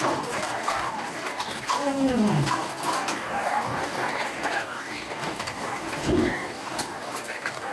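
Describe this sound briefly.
Many caged poultry calling and clucking together in a hatchery barn, with a few longer falling calls and scattered clicks and knocks of cage wire and equipment.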